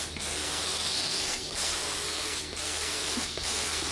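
Paint sprayer hissing as a light mist coat is sprayed on in passes. The hiss is broken by brief gaps about four times.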